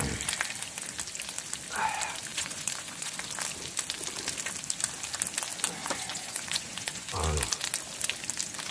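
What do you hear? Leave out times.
Pork belly slices sizzling in oil in a frying pan, a steady hiss with frequent small crackles and spits of fat.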